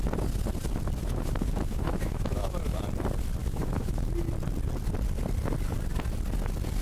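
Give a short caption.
Strong wind buffeting the microphone on the deck of a yacht under way, a loud steady rumble, with faint voices underneath.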